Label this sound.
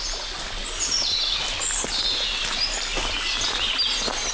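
stream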